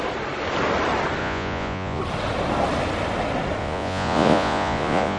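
Small waves lapping and washing up onto a sandy shore, a continuous soft wash rising and falling in gentle swells.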